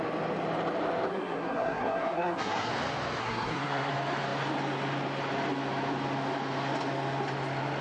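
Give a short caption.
Hong Kong double-deck electric trams running past with a steady hum.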